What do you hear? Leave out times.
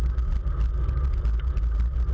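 Loud, steady wind rumble on the microphone of a camera riding on a road bike at race speed.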